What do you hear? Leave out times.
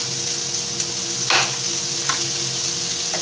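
Chopped red bell pepper and shallot sizzling as they sauté in a nonstick frying pan and are stirred, with a few sharp clicks of the utensil against the pan.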